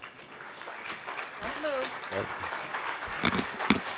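Audience applause building steadily louder into a standing ovation, with a few sharp knocks near the end as the podium microphone is handled.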